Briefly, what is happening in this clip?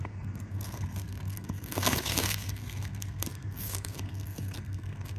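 Clear plastic snack-cake wrapper crinkling and crumpling in the hands, with some tearing as it is opened.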